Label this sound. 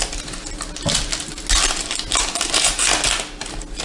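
foil wrapper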